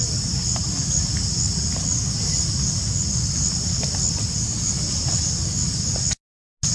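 Steady, high-pitched insect chorus with a faint even pulse, over a low rumble. The sound cuts out completely for a moment near the end.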